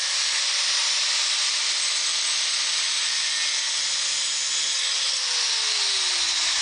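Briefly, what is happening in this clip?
Angle grinder cutting thin-walled steel square tube with a cut-off wheel: a steady, high-pitched grinding hiss.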